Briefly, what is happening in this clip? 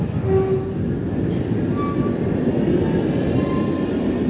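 Tram pulling out of an underground platform and running past close by: a steady, dense rumble of wheels and motors, with short wheel squeals now and then.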